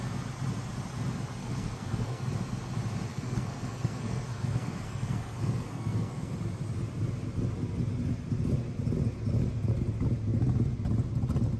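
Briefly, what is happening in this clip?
1971 Ford Mustang Boss 351's 351 Cleveland V8 idling steadily with no revs.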